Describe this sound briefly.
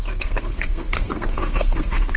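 Close-miked chewing of a mouthful of soft braised meat and rice: a steady run of small wet clicks and smacks from the mouth.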